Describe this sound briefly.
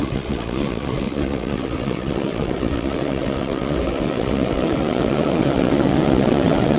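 Ocean surf breaking and washing up on a sandy beach.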